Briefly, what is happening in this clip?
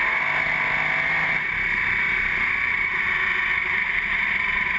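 Two-barrel sprint car's V8 engine running hard at racing speed, heard from an on-board camera as a loud, steady drone.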